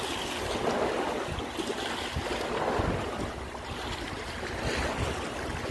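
Fast, churning river water rushing steadily, with gusts of wind buffeting the microphone.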